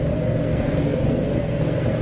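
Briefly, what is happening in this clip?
Tour boat's engine running with a steady, even drone.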